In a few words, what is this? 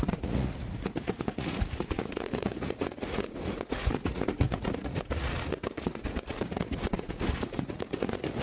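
fireworks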